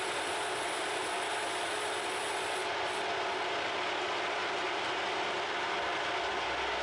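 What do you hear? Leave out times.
Harrison M300 geared-head lathe running steadily with a continuous mechanical whir from its headstock gearing, while a turning tool cuts a brass bar in the chuck.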